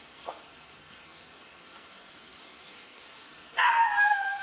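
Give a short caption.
A dog barking.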